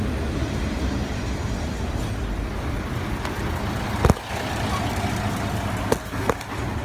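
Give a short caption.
Two-car KiHa 40 diesel railcar train pulling into a station.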